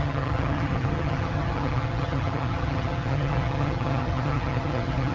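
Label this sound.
boat engine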